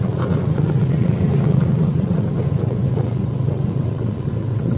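Motorcycle engines running at low speed close by, a steady low hum.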